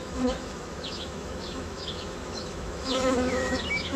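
Buckfast honeybees buzzing around an opened hive. A single bee buzzes close past briefly about half a second in, and another buzzes close and louder from about three seconds in.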